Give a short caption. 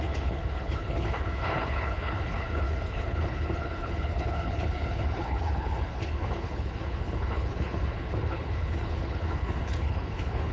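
Inside an E233-series Keihin-Tohoku Line electric train running between stations: a steady low rumble of wheels on rail with a constant whine over it, and a few faint clicks.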